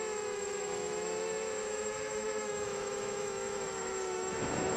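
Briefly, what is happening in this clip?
Brushless motors and propellers of an FPV260 quadcopter whining, recorded by its onboard camera.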